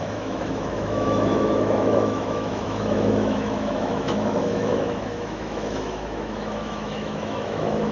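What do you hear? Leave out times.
Narrow-gauge passenger train running along the track, the coaches rumbling steadily on the rails as it draws away, the sound rising and falling gently.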